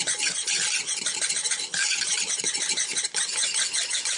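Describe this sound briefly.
A utensil stirring and beating a thick, creamy sauce in a wooden bowl, scraping against the wood in rapid, steady strokes.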